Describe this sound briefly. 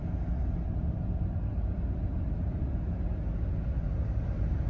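Steady low rumble of engine and tyre noise heard inside a moving car's cabin.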